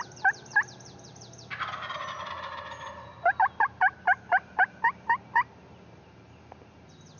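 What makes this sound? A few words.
turkey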